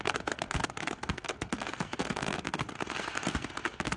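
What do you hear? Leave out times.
Fireworks finale: dense, almost continuous bangs and crackling of aerial shells going off in quick succession.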